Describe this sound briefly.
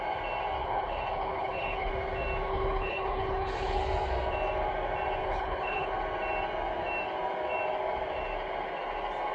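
Radio-controlled Tamiya Scania R470 truck reversing, its onboard sound unit playing a diesel engine running steadily under an even series of reversing beeps.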